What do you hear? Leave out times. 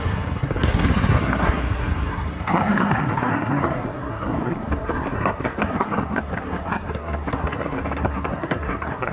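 Fireworks display.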